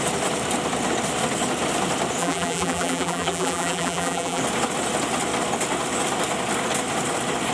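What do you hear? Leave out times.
Home-built Vietnamese rice combine harvester running steadily as it cuts rice in a flooded paddy, a constant engine-and-machinery noise.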